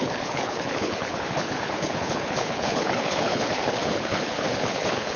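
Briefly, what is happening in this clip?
Heavy automatic gunfire.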